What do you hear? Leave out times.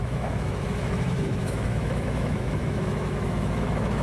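Bobcat T300 compact track loader's Kubota four-cylinder turbo-diesel running steadily as the machine drives and turns.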